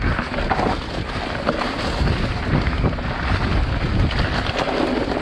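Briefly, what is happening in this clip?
Mountain bike descending a loose dirt trail: knobby tyres crunching over soil, stones and dry leaves, with the bike rattling over bumps and wind buffeting the microphone.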